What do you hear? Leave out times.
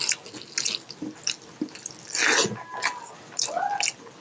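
Close-up chewing and wet mouth smacks of eating rice and egg curry by hand, in irregular quick clicks, with fingers squishing through rice on a steel plate.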